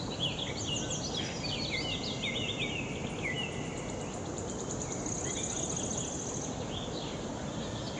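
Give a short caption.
Many birds chirping and calling with insects trilling in short bursts, over a steady rushing hiss like water pouring down the dam's spillway.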